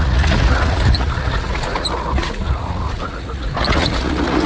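Mountain bike descending a dirt trail, heard from a camera on the rider: steady wind rush on the microphone over tyres rolling on dirt, with the bike rattling over bumps and a few sharper knocks, about two and a half and four seconds in.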